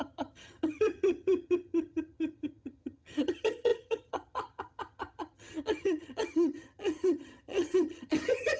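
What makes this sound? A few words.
laughter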